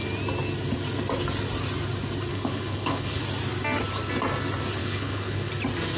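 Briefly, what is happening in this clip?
Chicken drumsticks sizzling in oil in a stainless steel pot as they are sautéed with garlic, onion and ginger, stirred with a wooden spatula that knocks and scrapes against the pot now and then.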